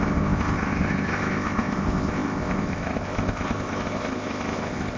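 Tractor engine running at a steady speed, heard close up from the seat.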